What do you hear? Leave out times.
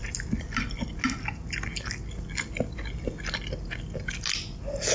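Close-miked eating of creamy cheese-and-mushroom spaghetti with chicken: steady chewing with many small, irregular wet mouth clicks. A wooden fork works the noodles in a glass dish.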